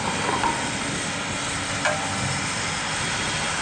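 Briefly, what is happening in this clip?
Fendt 718 Vario tractor's six-cylinder diesel engine running steadily under load while it drives a front-mounted Kuhn rotary power harrow and pulls an eight-furrow Ovlac plough.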